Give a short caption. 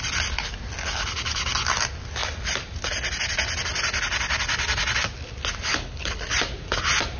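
Sandpaper rubbing over a rusty knife, sanding off the rust.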